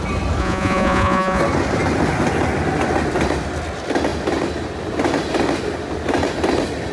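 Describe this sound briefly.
New York & Atlantic freight train passing.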